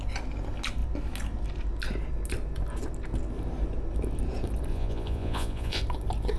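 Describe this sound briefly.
A person chewing and biting meat off braised pork ribs held by hand, with irregular mouth smacks and clicks.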